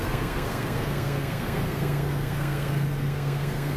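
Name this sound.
traffic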